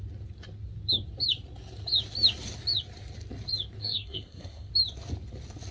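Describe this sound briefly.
Two-week-old chicks peeping: short, high cheeps that fall in pitch, one early.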